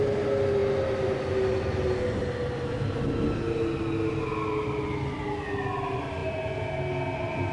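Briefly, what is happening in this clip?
Kintetsu 3220 series train heard from inside its motor car: the whine of the Hitachi IGBT VVVF inverter and traction motors, several tones sliding slowly down in pitch as the train slows, over a steady rumble of wheels on rail.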